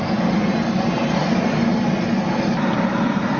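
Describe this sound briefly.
A gas torch blowing flame into firewood under large cast-iron pans, making a steady rushing noise.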